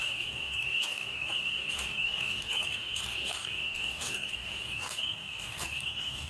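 Frogs calling in a dense, steady, high-pitched chorus, with scattered sharp clicks and snaps over it.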